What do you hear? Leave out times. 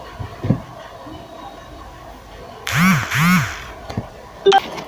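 Crinkling chocolate-bar wrappers and light clicks of plastic as chocolates are handled on a fridge door shelf.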